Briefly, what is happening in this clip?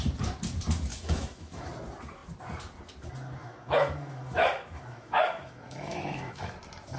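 Adult and puppy Rottweilers playing rough.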